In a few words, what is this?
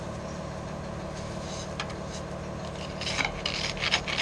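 scrub brush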